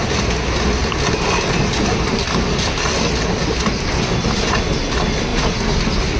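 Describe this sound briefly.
Hand milking of a cow: milk squirting in thin streams from the teats as they are stripped by hand, over a steady background hiss.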